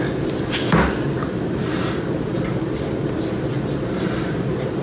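Colored pencil scratching lightly on paper in shading strokes, with one sharp tap about a second in.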